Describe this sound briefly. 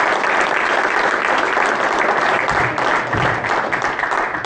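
Audience applauding.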